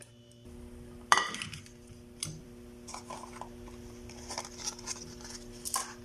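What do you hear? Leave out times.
Kitchen handling sounds.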